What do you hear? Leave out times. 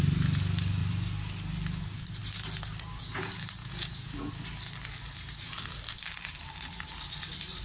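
Charcoal fire crackling under bigeye scad (matang baka) grilling on a metal grate, with scattered sharp pops and clicks over a steady high hiss. The fish are being turned with tongs.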